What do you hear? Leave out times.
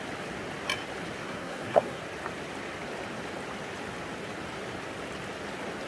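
Steady rush of running water.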